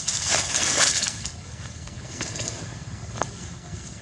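Monkey scampering through dry fallen leaves: a loud burst of leaf rustling and crackling about half a second in, lasting about a second, then a few scattered crackles.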